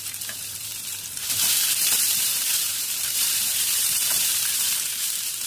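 Chopped green chilli, ginger and cumin seeds frying in hot oil in a pan: a steady sizzle that gets louder about one and a half seconds in.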